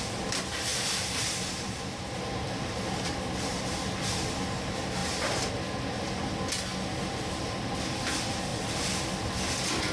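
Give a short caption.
Cinnamon rolls deep-frying in a commercial fryer: hot oil bubbling and sizzling steadily over a constant machine hum.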